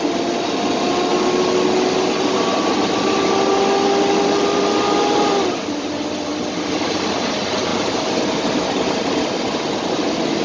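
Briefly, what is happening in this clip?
Straight-piped International DT466E inline-six diesel of a school bus, heard from the cab, pulling under acceleration.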